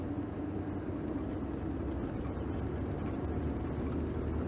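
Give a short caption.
Steady engine and road noise of a moving car.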